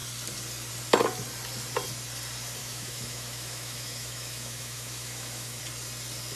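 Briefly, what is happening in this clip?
Kitchen tap running into a steel pot of water holding pumpkin pieces, a steady splashing hiss.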